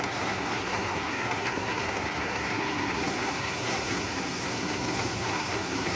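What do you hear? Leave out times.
Vodhra maize dehusking and shelling machine running at full work: a steady, dense mechanical rush, with shelled kernels pouring out of its chute in a continuous stream.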